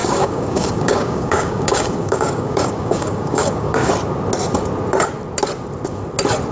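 Spatula scraping and knocking against a non-stick frying pan while stirring steamed moong dal mixed with spices: irregular short clicks and scrapes, about two a second.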